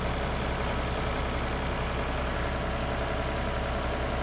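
Ford farm tractor's engine idling steadily. The engine has been overheating, and the thermostat is taken to be stuck closed so the coolant does not circulate.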